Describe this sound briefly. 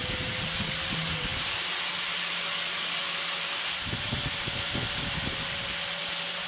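Electric angle grinder with a wire wheel running steadily against the steel head of a rusty ball pein hammer, stripping the rust: a constant motor whine over a loud hiss of wire on metal. The whine dips slightly each time the wheel is pressed onto the work.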